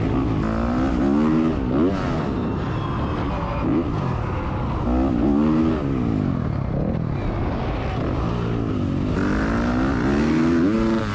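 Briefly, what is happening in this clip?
Dirt bike engine heard close up from a camera on the bike, revved up and down again and again.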